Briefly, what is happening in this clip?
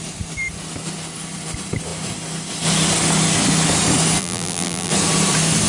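Handheld ultrasonic welding gun running against a plastic part: a loud, steady hiss with a low hum underneath.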